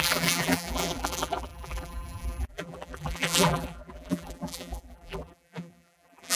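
Car tyres rolling slowly onto objects on pavement and crushing them, in a string of short cuts. There is a low vehicle rumble with crackles and cracks as things give way, and a dense burst of crunching near the end.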